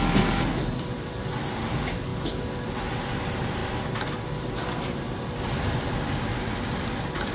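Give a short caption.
Firtina automatic laser pocket-slitting and zipper-setting sewing machine running.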